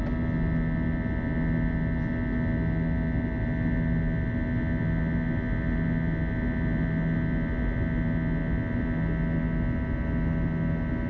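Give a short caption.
An Airbus A321-211's CFM56-5B jet engines heard inside the cabin during the climb-out: a steady drone of many held tones over a rush of air noise.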